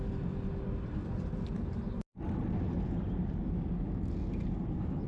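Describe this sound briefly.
Steady low rumble with a constant machine drone, like an engine running at a steady speed.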